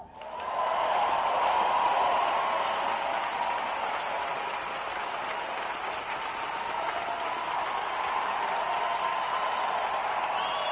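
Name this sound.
audience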